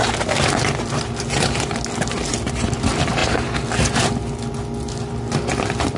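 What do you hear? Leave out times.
Plastic bonnet of a vintage GE HD-21 bonnet hair dryer crinkling and rustling as it is handled and unfolded, in irregular crackles.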